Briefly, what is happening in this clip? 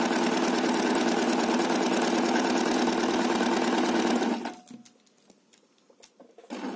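Electric sewing machine running at speed with a side-cutter overlock foot, zigzag-stitching and trimming the fabric edge.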